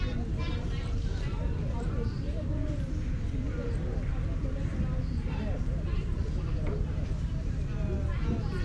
Klaipėda, Lithuania, waiting for the ferry